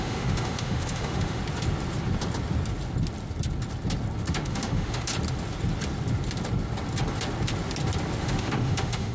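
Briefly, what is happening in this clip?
Heavy rain drumming on a car's windshield and roof, heard from inside the moving car, with scattered sharper drop hits over a steady low rumble of road and engine noise.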